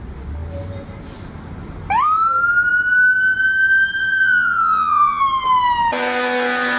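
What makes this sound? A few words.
fire truck siren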